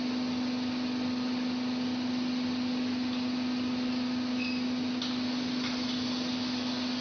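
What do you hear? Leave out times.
HFU-3A hydraulic underground core drilling rig running with a steady, loud hum.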